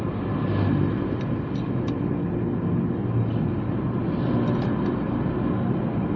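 Steady rumble of nearby motor traffic. A few faint metallic clicks come from a wrench working a motorcycle's rear axle nut.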